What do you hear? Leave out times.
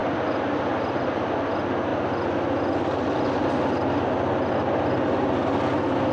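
Two EMD GP38-2 diesel locomotives, each with a 16-cylinder two-stroke EMD 645 engine, running as they approach pulling a freight train, growing steadily louder as the lead unit draws close.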